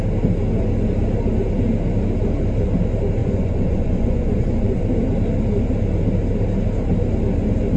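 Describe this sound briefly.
A bus engine idling while the bus stands still, heard from inside the bus as a steady low rumble.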